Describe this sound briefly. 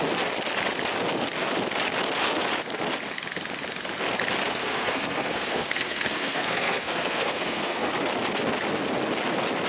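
Heavy surf breaking and washing in a strong onshore wind, with wind buffeting the microphone.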